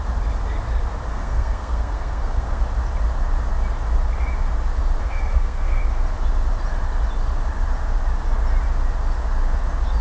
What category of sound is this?
Soundscapes > Nature